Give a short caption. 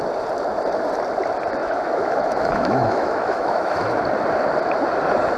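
Shallow river water running and gurgling close to the microphone.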